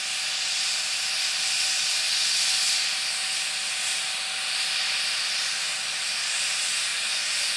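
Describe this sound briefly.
MD 902 Explorer helicopter's turbine engines running steadily on the ground: a loud, even hissing rush with one constant whining tone.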